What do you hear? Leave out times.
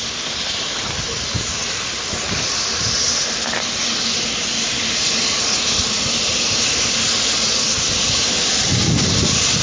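Peppercorn A1 Pacific steam locomotive 60163 Tornado approaching, its steam hiss growing steadily louder as it draws near, with a few brief low thumps.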